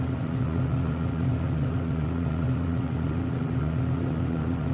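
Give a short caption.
Steady low electrical hum with a few fainter higher tones over a light hiss, unchanging.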